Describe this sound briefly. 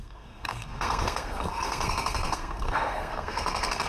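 Airsoft electric rifle (AEG) firing on full auto in two rapid rattling bursts.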